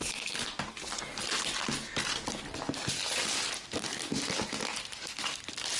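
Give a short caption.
Clear plastic shrink-wrap being torn and peeled off a cardboard box and crumpled by hand: continuous crinkling and crackling with many sharp crackles.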